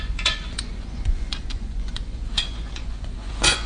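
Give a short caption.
Metal tools and engine parts being handled on a workbench: scattered light metallic clicks and clinks, a few ringing briefly.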